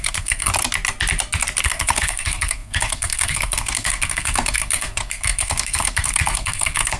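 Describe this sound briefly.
Fast continuous typing on a Truly Ergonomic Cleave keyboard with Outemu PG816 optoelectric snap-action switches.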